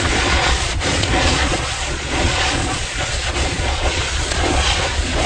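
Rag wiping the inside of a freshly honed cylinder bore in a cast-iron 4.8 LS engine block, clearing away the ATF used as honing oil: faint, soft, irregular rubbing.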